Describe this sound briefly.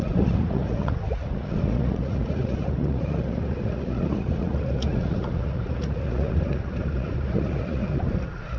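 Wind buffeting the microphone over water sloshing against a small boat's hull, a steady rough rushing that is heaviest in the lows.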